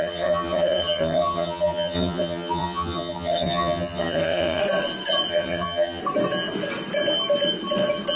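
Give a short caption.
A flock of sheep and lambs at a hay rack, with a steady jangle of small bells and occasional bleats.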